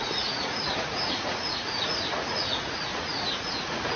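A bird calling a fast series of short, falling chirps, about three a second, over a faint steady hiss.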